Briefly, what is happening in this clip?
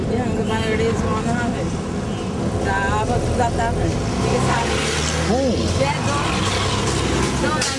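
A moving car's engine and road noise heard from inside the cabin: a steady low drone that rises and falls slightly.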